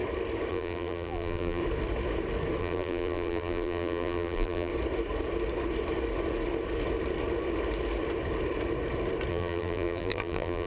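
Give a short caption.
Steady wind and road noise from a road bicycle riding at speed, with a low rumble and a constant hum, as picked up by a handlebar-mounted camera.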